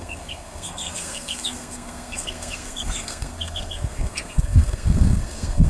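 Young chicks peeping in short, high, scattered calls, several at a time. A few low thumps and rumbles come in the last two seconds and are louder than the peeping.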